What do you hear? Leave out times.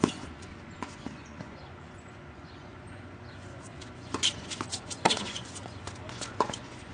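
Tennis rally on a hard court: sharp pops of rackets striking the ball and the ball bouncing, at an irregular pace.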